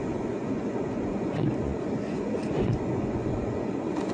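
Steady hum of an idling car heard from inside the cabin, with dull thumps roughly every one to two seconds.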